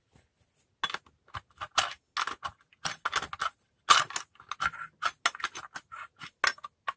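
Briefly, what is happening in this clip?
Metal clinks, taps and scrapes of hand tools on a brushcutter's toothed steel cutting disc, its nut and hub as the disc is fitted. The clicks come irregularly throughout and run densest.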